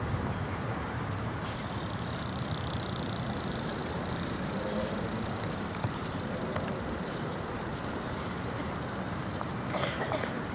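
Steady outdoor street ambience: a low, even rumble of distant traffic, with a few faint clicks near the end.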